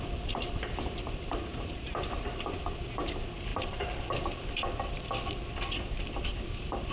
Cuenca, Cuenca, Spain - Bridge 000: Improvisación colectiva para puente peatonal y micrófonos de contacto, Cuenca.
A collective improvisation for walking bridge and contact microphones.
Produced during the workshop "Radical Listening" at the Fine Arts Faculty in Cuenca, Spain.
Technical details:
2 C-series contact microphones.
21 November 2014